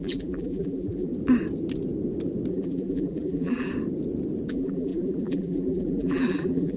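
Three soft kissing sounds from a woman's mouth close to the microphone, about one, three and a half and six seconds in, over a steady low background rumble with faint scattered clicks.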